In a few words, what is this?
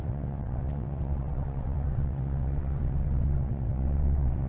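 engine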